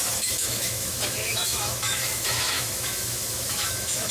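Egg frying on a hot teppanyaki griddle, with a metal spatula repeatedly scraping and clicking against the steel plate over a steady low hum.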